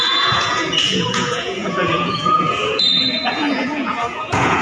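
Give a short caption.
Players and spectators shouting and cheering over one another, with sharp hits and thuds of a volleyball on a concrete court, echoing under a large roof.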